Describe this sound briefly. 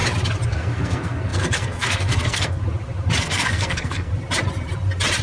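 Aluminium foil crinkling as it is handled.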